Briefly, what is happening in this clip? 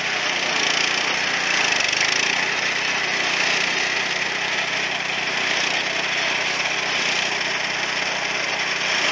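The small engine of a walk-behind mini corn combine harvester running steadily while the machine picks ears from standing corn, with a continuous crackle of breaking stalks and husks.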